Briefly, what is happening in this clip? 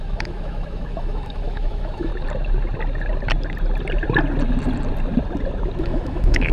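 Muffled underwater water noise: a steady rush with scattered clicks and knocks over a constant low hum.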